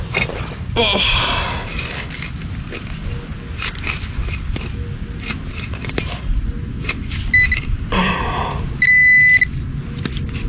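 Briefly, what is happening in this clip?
Soil being dug and scraped with a serrated hand digger: many short scrapes, crunches and clicks. A handheld pinpointer beeps as it is brought to the hole.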